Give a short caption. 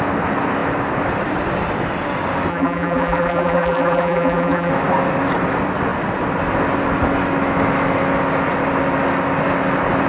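Caterpillar 349 hydraulic excavator working: the diesel engine runs steadily under load while hydraulic whine tones come and go as the boom swings and the bucket digs and dumps soil.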